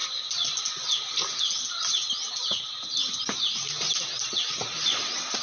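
Small birds chirping in a steady stream of short, falling chirps, several a second. Scattered faint clicks and taps from eating by hand run through it.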